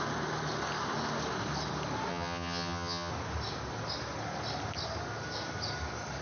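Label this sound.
engine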